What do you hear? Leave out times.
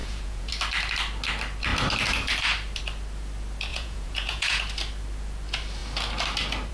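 Typing on a computer keyboard: faint keystroke clicks in irregular bursts with short pauses between them.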